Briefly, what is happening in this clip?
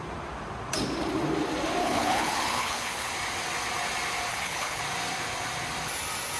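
Sawmill machinery running steadily.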